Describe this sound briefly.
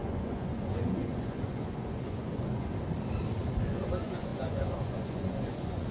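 Steady rumbling noise of an Indian passenger train running on its tracks, with people's voices faintly mixed in.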